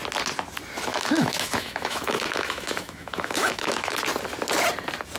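Plastic packaging crinkling and rustling as it is handled and opened, a run of irregular crackles.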